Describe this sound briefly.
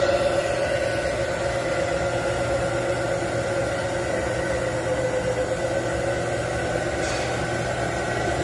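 Bridgeport 1.5 hp variable-speed vertical mill running with its spindle turning.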